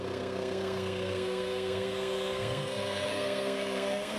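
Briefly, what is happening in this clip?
Diesel Dodge Ram pulling truck at full throttle, dragging a weight-transfer sled.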